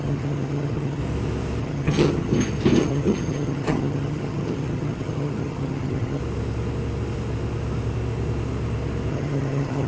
Heurteauville, France - Jumièges ferry
The Jumièges ferry charging cars and crossing the Seine river.
17 September 2016, 12:00